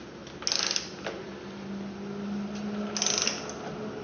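Ratchet wrench clicking twice in short bursts as its handle is swung back between pulls on the harmonic balancer bolt of a small-block Chevy 350, drawing the balancer onto the crankshaft. A faint steady hum lies underneath.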